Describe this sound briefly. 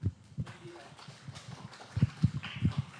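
Irregular low thumps and bumps of handling noise on a handheld microphone as it is moved about.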